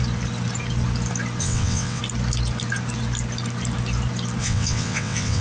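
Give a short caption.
A cat eating chunks of wet food in gravy: faint wet chewing and lapping, heard as many small irregular clicks and smacks, over a steady low hum.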